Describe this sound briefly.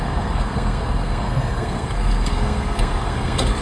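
Vehicle engine idling with a steady low rumble, heard from inside the cab.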